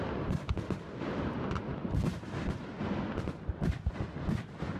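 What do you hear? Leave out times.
Large professional fireworks display: rapid, overlapping bangs and crackling from shells launching and bursting.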